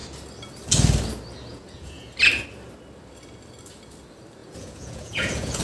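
Budgies fluttering their wings as they move about in a bowl of grass set out for them to bathe in, with a flurry about a second in and a longer one near the end. A single short, sharp budgie chirp comes about halfway through.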